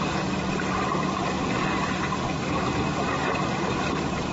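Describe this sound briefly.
Sea water gently lapping and trickling among the rocks of a breakwater, over a steady low hum, with a few faint clicks.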